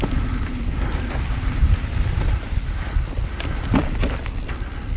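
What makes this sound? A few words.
mountain bike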